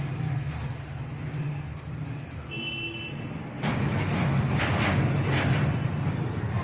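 Budgerigar wings fluttering and the bird scuffing right against the phone's microphone, a loud rustling noise with sharp scrapes from about halfway in. A steady low hum lies under it throughout, with a short steady high tone just before the rustling starts.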